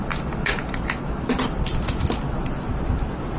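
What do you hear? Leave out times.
Plastic body of an Olympus AZ-230 Superzoom compact film camera being handled, giving a handful of scattered clicks and light knocks.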